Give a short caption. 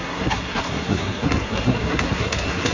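Passenger train running along the track, heard from inside the moving carriage.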